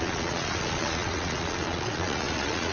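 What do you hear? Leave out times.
Torrent of muddy floodwater rushing down a street, a steady dense rush of water.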